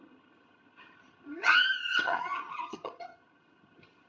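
A person's high-pitched, wavering squeal that rises, holds, then falls away over about two seconds, starting about one and a half seconds in.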